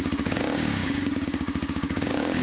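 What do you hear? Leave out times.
Honda Grom MSX125's single-cylinder 125 cc engine running steadily through an aftermarket exhaust.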